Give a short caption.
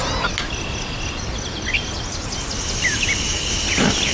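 A fly buzzing close by in two passes, with small birds chirping in the background.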